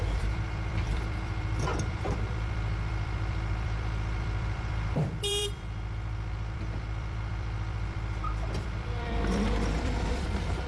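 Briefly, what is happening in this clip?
Takeuchi TL10V2 compact track loader's diesel engine starts and runs steadily.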